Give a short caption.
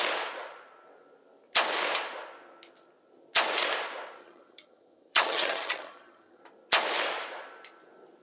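Norinco MAK-90, a Chinese AK-pattern rifle in 7.62×39mm, fired semi-automatically.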